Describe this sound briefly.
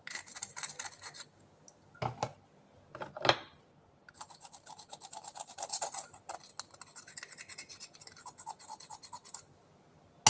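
Knife blade scraping mussel shells clean, a scratchy rasping in stretches with short pauses between strokes. A few sharper knocks stand out along the way.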